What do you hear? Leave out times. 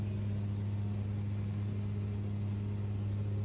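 Turboprop airliner's propeller engines heard from inside the cabin: a loud, steady low drone with a constant pitch.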